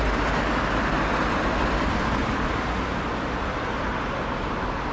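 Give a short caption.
Road traffic noise, vehicles passing and swelling in and out. It starts suddenly.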